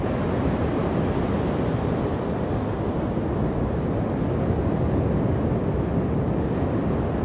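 Ocean surf breaking and washing onto a sandy beach, a steady noise heavy in the low end, with wind buffeting the microphone.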